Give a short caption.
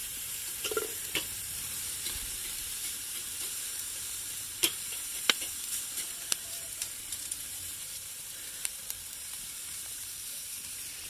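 Food sizzling on a grill.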